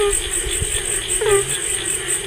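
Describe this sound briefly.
Night chorus of crickets and other insects, a steady high trilling.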